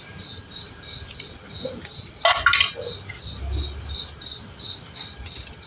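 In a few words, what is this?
cricket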